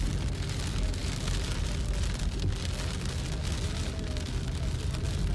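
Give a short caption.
Heavy rain falling on a car's windshield and roof, heard from inside the moving car over the low rumble of tyres on the wet road.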